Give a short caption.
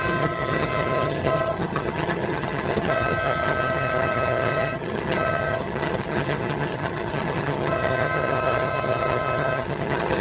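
Railroad motorcar running along the track, its wheels clicking steadily over rail joints.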